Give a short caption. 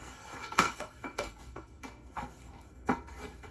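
Plastic cling wrap crinkling and rustling as a sheet is pulled off the roll in its box, in a string of short crackles.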